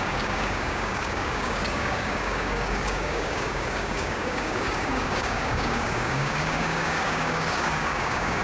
Dieffenbachstraße, Berlin, Deutschland - Soundwalk Dieffenbachstrasse
Soundwalk: Along Dieffenbachstrasse
Friday afternoon, sunny (0° - 3° degree)
Entlang der Dieffenbachstrasse
Freitag Nachmittag, sonnig (0° - 3° Grad)
Recorder / Aufnahmegerät: Zoom H2n
Mikrophones: Soundman OKM II Klassik solo
Berlin, Germany, February 2018